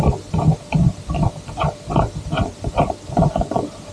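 A black accessory mount being fitted by hand to a motorcycle's frame: a quick, irregular run of short knocks, clicks and rubbing as its parts are pushed, turned and bent into place.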